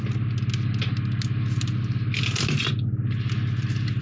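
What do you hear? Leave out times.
Small clicks and light scraping from handling model kit parts and a screwdriver while fitting screws.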